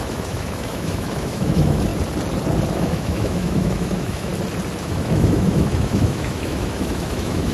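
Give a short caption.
Heavy rain pouring down in a steady hiss, with deep rumbles swelling up several times.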